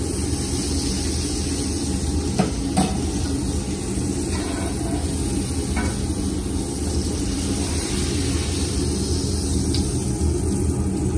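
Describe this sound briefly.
Steak sizzling hard in butter in a cast-iron skillet while it is basted with a spoon, with the odd clink of the spoon on the pan.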